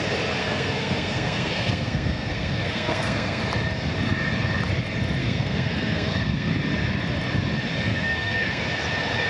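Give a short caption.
F-16 fighter jets taxiing, their jet engines running as a steady rushing noise with a high, even whine.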